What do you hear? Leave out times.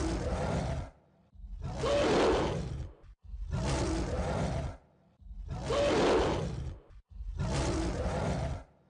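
Tiger roaring.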